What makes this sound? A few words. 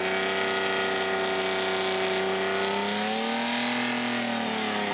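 car engine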